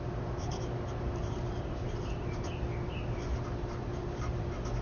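A pen writing on a plant label: a run of short, scratchy strokes, over a steady low hum.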